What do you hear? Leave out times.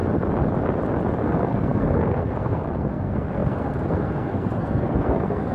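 Steady rush and rumble of a moving vehicle heard from inside at the side window, mixed with wind noise, even in level throughout.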